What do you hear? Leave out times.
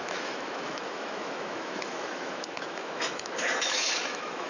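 Metal clinking as steel support bars and a stainless-steel grill grate are set onto a steel portable fire pit.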